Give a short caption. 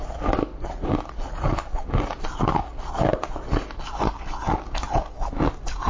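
Biting and chewing a slab of blue ice cake, close to a lapel microphone: a dense, continuous stream of sharp crunches and cracks as the ice breaks between the teeth.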